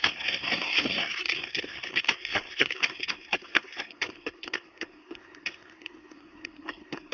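Small child's rubber rain boots splashing and stomping through a shallow street puddle: quick steps a few times a second with water sloshing. The splashing thins out for a couple of seconds past the middle and picks up again near the end.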